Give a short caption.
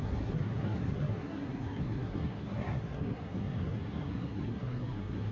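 Gusty wind buffeting the microphone in a continuous low rumble that swells and eases, with the wash of ocean surf underneath.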